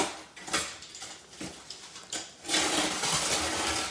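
Box cutter slitting the packing tape on a cardboard box: a few short scrapes and taps, then one long, steady slitting rip starting a little under three seconds in and lasting just over a second.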